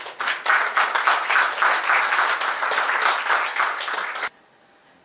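Audience applauding: a dense patter of many people's hand claps that stops suddenly about four and a half seconds in.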